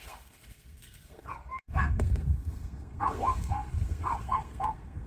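A dog barking repeatedly in short bursts of two or three barks. It has been left shut in a parked vehicle while its owner is away, and the barking is taken for unhappiness.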